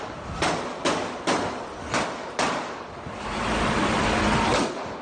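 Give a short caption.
Handgun shots, a Glock .45, recorded on a phone inside a bar.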